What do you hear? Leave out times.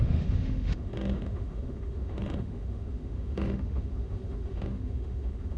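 Moving gondola cabin.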